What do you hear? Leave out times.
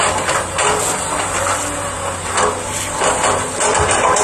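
Distant hydraulic excavators at work: a steady low diesel hum with irregular sharp clicks and knocks.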